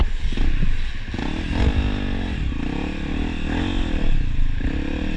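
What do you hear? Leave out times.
Honda CRF250F's single-cylinder four-stroke engine under riding load, revving up and falling back again and again, with occasional knocks.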